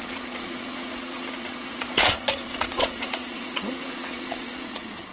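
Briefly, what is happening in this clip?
Hot air gun's fan and heater running with a steady hum, warming old seized grease on a record changer's spindle.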